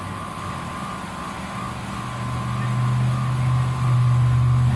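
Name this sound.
hum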